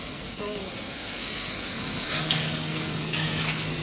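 Steady hiss of air from a CNC plasma cutting table's torch. About two seconds in, a low steady hum joins it, followed by a few short metallic knocks.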